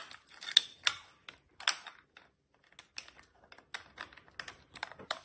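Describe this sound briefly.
Small hex socket screws being fitted and turned by hand into the metal bracket on a slingshot's frame: light, irregular metal clicks and ticks.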